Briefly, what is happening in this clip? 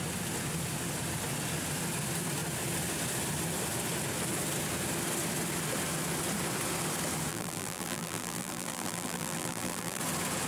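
Kubota DC-93 rice combine harvester running steadily under load as it cuts and threshes standing rice: an even diesel engine drone with a dense hiss of machinery over it.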